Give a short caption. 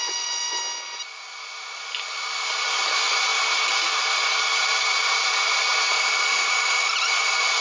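AC TIG welding arc on aluminium from a PrimeWeld inverter set to 120 Hz, buzzing steadily.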